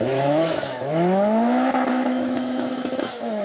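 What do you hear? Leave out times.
Lancia Rally 037's supercharged four-cylinder engine accelerating hard, its pitch climbing and dropping back at each gear change as the car pulls away.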